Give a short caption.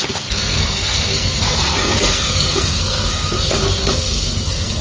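Cornstarch-coated chicken breast pieces sizzling as they fry in hot oil in a wok, with a metal ladle scraping and clinking against the pan as they are stirred and scooped out.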